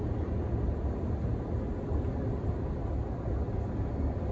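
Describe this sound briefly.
Mercedes-Benz O405 city bus heard from on board, its diesel engine and running gear giving a steady low rumble.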